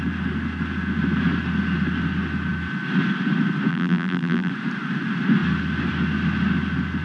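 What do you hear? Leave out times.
Strong wind buffeting an outdoor camera microphone: a loud, continuous rushing rumble with a thin steady high tone running through it.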